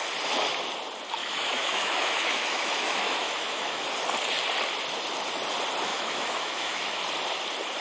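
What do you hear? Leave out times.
Baltic Sea surf washing onto a sandy beach.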